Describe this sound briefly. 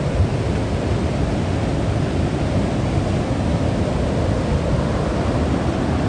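River water rushing over rapids and falls: a steady, even rush.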